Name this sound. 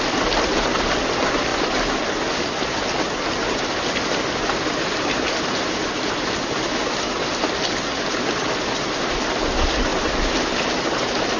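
rain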